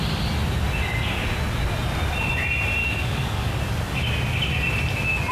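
Small birds singing: short high whistled phrases every second or so, over a steady low background rumble.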